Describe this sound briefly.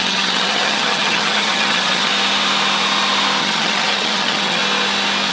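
Metal lathe running and turning a bar of aluminium stock, a steady drone with a low hum that starts abruptly at a cut.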